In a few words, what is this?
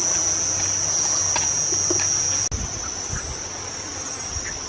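insect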